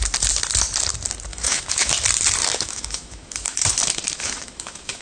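Foil hockey card pack wrapper being crinkled and torn open by hand, in three spells of crackling over about four seconds.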